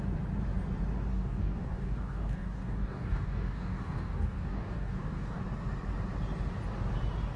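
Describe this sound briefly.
Steady low rumble of engine and road noise heard from inside a moving road vehicle.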